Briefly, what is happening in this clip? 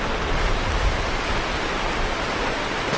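Mountain river rushing steadily, an even whooshing of fast water.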